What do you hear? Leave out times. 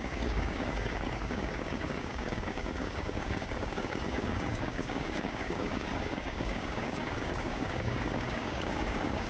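Steady rain falling on a street awash with hailstones and meltwater, a continuous even hiss.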